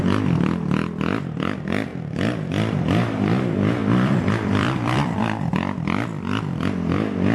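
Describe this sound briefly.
2006 Honda TRX450R quad's single-cylinder four-stroke engine revving up and down over and over as it spins donuts in dirt. Its tyres churn and throw dirt, adding a steady run of small clicks and rattles.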